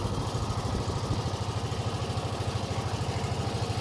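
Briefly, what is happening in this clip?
A river boat's engine running steadily, heard on board, with an even mechanical hum.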